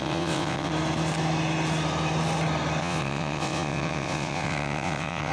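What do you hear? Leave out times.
Massey Ferguson 375 tractor's diesel engine running steadily at a constant pitch while hauling an overloaded trolley of sugarcane.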